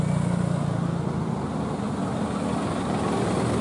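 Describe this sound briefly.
Road traffic passing: a coach bus, cars and motorcycles, their engines rising and falling in pitch as they go by.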